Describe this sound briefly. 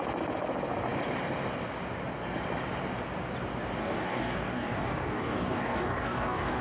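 GO Transit bilevel commuter train passing below, its diesel locomotive pushing at the rear.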